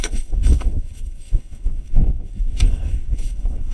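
A few sharp, irregular metal clicks and knocks as a wrench works a bolt on a tractor's cast-iron exhaust manifold, over a loud, fluctuating low rumble of wind on the microphone.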